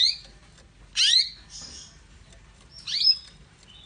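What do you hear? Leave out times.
Female domestic canary calling.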